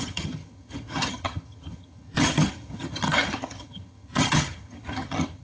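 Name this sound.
water bottle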